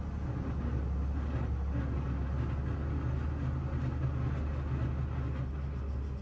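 Steady, loud, low engine rumble of a running vehicle.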